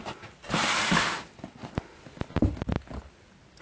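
Tissue paper in a shoebox rustling briefly, then a few light knocks and taps as a leather boot is lifted out and set down on a wooden floor.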